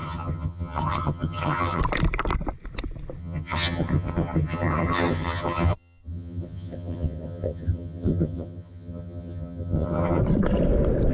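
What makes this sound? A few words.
water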